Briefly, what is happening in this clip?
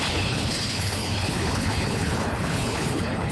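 Double-stack intermodal train's well cars rolling steadily past, a continuous rumble of wheels on rail with thin high-pitched squeals coming and going.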